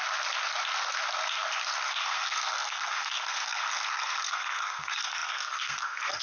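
Audience applauding, many hands clapping at once, thinning to scattered claps over the last couple of seconds.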